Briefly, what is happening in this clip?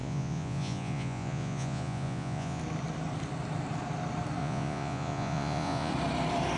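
Motor vehicle engine running steadily nearby, with a vehicle passing close by.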